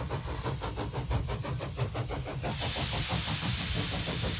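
Steam engine sound: rapid, even exhaust beats, about eight a second, over a low rumble, giving way about two and a half seconds in to a steady hiss of escaping steam.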